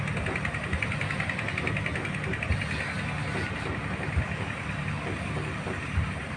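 Boat engine running steadily: a low rumble with a fast, even rattle on top, and a few sharp knocks.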